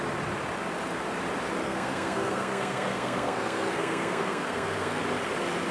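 Steady road traffic noise: a constant hiss of passing vehicles with a faint low engine hum underneath.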